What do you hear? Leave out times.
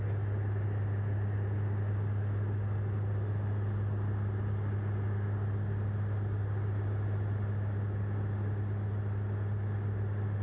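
Turboprop airliner's propellers and engines heard from inside the cabin: a steady, loud, low drone with a strong low hum.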